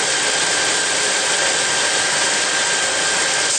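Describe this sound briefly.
Asphalt plant machinery running: the rotary drum dryer and its burner give a loud, steady wash of noise with a constant high whine over it.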